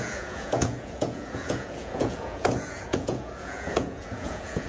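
A heavy knife chopping through fish on a wooden log chopping block, in sharp repeated chops about every half second.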